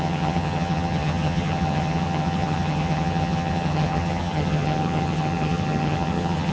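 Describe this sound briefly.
A boat's marine diesel engine idling steadily, with a low hum and a fast, even beat.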